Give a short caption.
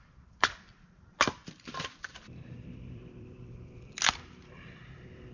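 Hatchet splitting firewood into kindling.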